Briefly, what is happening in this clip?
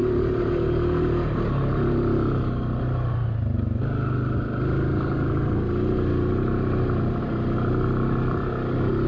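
A 2012 Honda Foreman ATV's single-cylinder engine running under way on a sandy trail. The engine note rises and falls as the throttle changes, with occasional sharp knocks.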